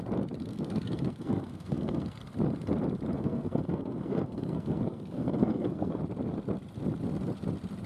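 Wind buffeting the microphone in uneven gusts, a loud low rumble.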